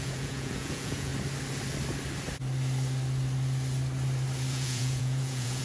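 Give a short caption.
Steady low drone of a boat's engine over wind buffeting the microphone and water splashing.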